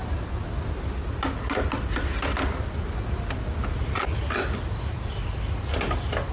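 Plastic clicks and clacks from an old cassette player being worked by hand: a quick run of small clicks about a second in, two louder clacks about four seconds in, and two faint clicks near the end.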